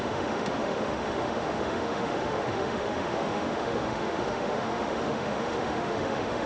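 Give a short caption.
Boeing 737 flight deck on approach: a steady rush of airflow and engine noise, even throughout, with a faint high steady whine above it.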